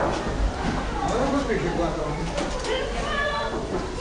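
Indistinct talking of people nearby, with no other distinct sound standing out.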